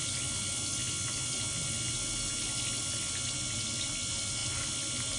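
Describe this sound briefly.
Ultrasonic probe driven in a tub of water, throwing off bubbles: a steady watery hiss with several faint, steady high-pitched tones over it.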